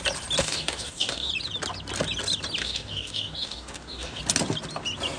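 A flock of young parrot beak long tail Aseel chicks, about 25 days old, peeping: many short, high chirps overlapping all the time, with a few sharp clicks among them.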